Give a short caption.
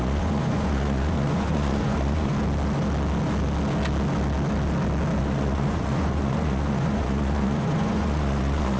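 Engines of a Fairmile motor launch running steadily under way at sea: a loud, constant drone with a choppy low rumble from wind buffeting the microphone.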